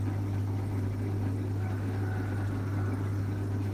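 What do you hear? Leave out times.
Beko BKY 2317 B washing machine's drain pump switching on and running with a steady mains hum, pumping out the wash water.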